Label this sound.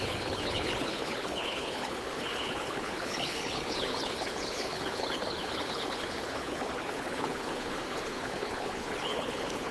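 ambient noise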